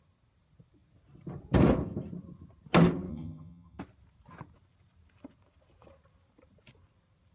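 Two loud thuds about a second apart, the second with a short ringing tail, followed by a few faint clicks and knocks.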